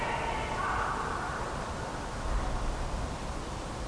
Berlin Bürknerstr., backyard window - night, shouting
she can be heard often, on quiet sunday afternoons or at night. sometimes i see her passing-by at my door.
(Sony PCM D50)